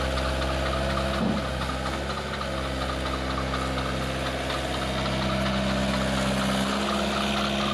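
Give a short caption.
Hyundai R555-7K mini excavator's diesel engine idling steadily.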